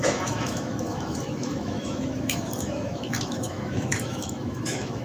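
Person eating by hand: soft squishing and chewing of egg, dal and flatbread, with a few small sharp clicks.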